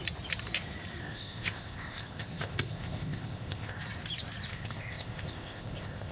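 Small birds calling outdoors: sharp, short high chips through the first few seconds, then a quick run of falling chirps about four seconds in, over a steady low hum.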